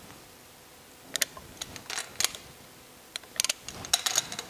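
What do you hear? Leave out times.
Ratchet torque wrench clicking in short runs of rapid ticks, about four bursts, as it snugs down the nylock nuts on an air-cooled Porsche engine's magnesium valve cover. The nuts are being taken only to a light torque of about 18 newton meters, so the wrench's own break-over click is not reached.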